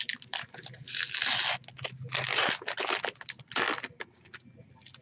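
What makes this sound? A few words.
card pack wrapper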